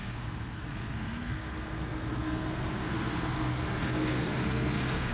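Road traffic with a motor vehicle's engine hum, steady and growing somewhat louder a few seconds in.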